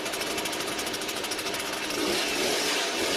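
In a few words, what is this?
leaf blower engine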